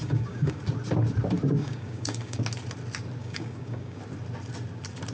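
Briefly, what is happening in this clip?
Paper and tape-covered paper cutouts being handled and unwrapped by hand.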